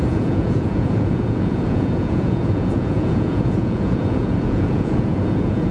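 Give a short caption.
Airbus A320 cabin noise on the descent: a steady roar of the engines and rushing air.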